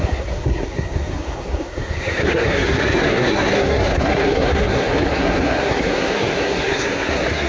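Small waves washing up onto a sandy shore, with wind buffeting the microphone. A louder wash of surf swells in about one and a half seconds in and carries on.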